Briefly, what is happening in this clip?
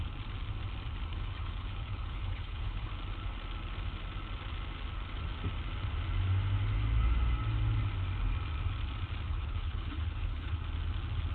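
City street traffic.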